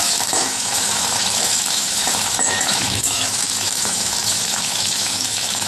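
Potato pieces and green chillies sizzling in hot oil in a metal kadhai as a metal spatula stirs them, with a few sharp clicks of the spatula against the pan.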